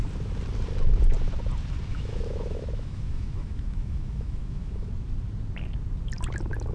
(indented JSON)
{
  "title": "Malton, UK - frogs and toads ...",
  "date": "2022-03-12 23:16:00",
  "description": "common frogs and common toads in a pond ... xlr sass on tripod to zoom h5 ... time edited unattended extended recording ...",
  "latitude": "54.12",
  "longitude": "-0.54",
  "altitude": "77",
  "timezone": "Europe/London"
}